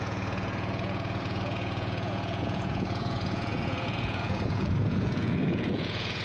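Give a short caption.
A small motorboat's engine running steadily while the boat is under way, its pitch holding even.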